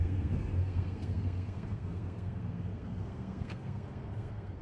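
Low rumble of a passing vehicle, loudest at the start and slowly fading away. A single sharp click about three and a half seconds in.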